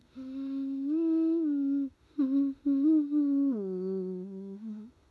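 A boy humming a slow tune in long held notes that step up and down in pitch, with two short breaks, stopping shortly before the end.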